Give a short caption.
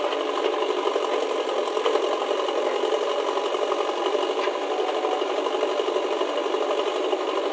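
A JCB backhoe loader's diesel engine running steadily under work, with a mechanical rattle throughout.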